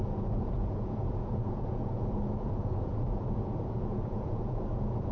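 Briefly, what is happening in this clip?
Steady drone of a car driving along a road, heard from inside the cabin: engine and tyre noise picked up by the dashcam's microphone, an even low rumble with no sudden events.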